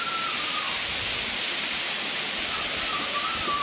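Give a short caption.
Heavy rain pouring down in a thunderstorm, a steady loud hiss.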